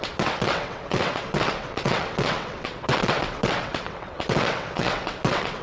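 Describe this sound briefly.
Professional fireworks display firing a continuous rapid barrage.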